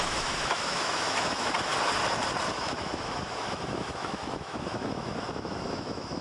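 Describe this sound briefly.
Road vehicle driving along a mountain road, heard from inside with the window open.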